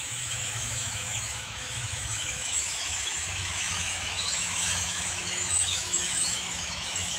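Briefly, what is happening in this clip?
A large flock of blackbirds calling at once: many short, high calls overlap into a steady, continuous chatter, over a low, steady hum.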